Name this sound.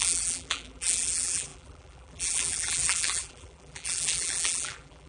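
spray paint can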